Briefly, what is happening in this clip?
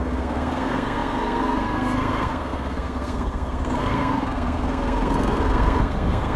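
Hero Xpulse 200's single-cylinder engine pulling away and accelerating at low speed. Its pitch rises, drops and rises again a few times as it shifts up through the gears.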